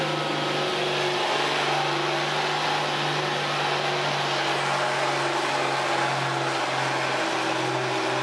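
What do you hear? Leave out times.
A pulling tractor's diesel engine running hard under full load as it drags a weight-transfer sled down the track. Its note sinks gradually lower as the pull goes on and the sled loads it down.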